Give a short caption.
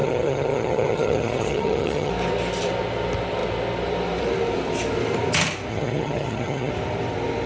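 Steady hum and rumble of an LIRR M7 railcar heard inside its restroom, broken by a few sharp clacks, among them the plastic toilet lid being raised.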